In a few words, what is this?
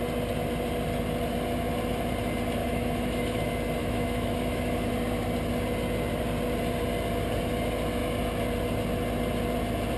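engine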